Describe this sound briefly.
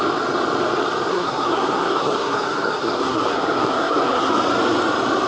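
Hose-fed gas blowtorch burning steadily, a continuous hiss of burning gas as it scorches carved wood to seal it.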